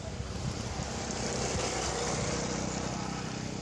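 A motor vehicle passing by, its noise swelling to a peak about halfway through and then fading.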